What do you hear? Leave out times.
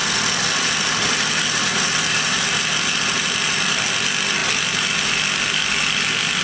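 Hyd-Mech S-23A horizontal band saw running, its blade sawing through metal stock with coolant flowing. A steady, even machine noise with a hissing edge to it.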